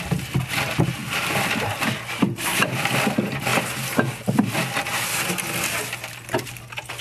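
Dry wheat straw rustling and crackling as it is grabbed by hand and pulled out of a wooden flail thresher box, with scrapes and small knocks against the wooden sides.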